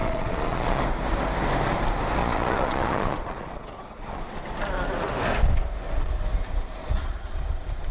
Staré Mesto, Slovenská republika - public transportation
Bratislava, Slovakia